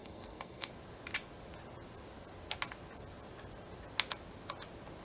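A handful of faint, scattered clicks from the 1/4-inch hex quick-release chuck of a Milwaukee M4 cordless screwdriver, as the chuck collar is lifted and released and a hex bit is handled in and out of it.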